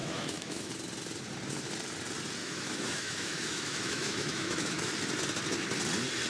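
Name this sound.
motorcycle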